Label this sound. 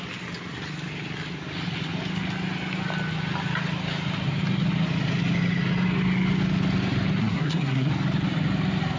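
vehicle engine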